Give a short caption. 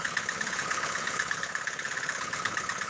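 Small GENERAL engine running steadily, driving a Sanchin SC30 three-piston power-sprayer pump by belt.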